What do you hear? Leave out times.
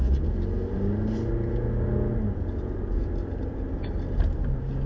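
Car driving on wet pavement, heard from inside the cabin: steady engine and tyre noise with a low rumble.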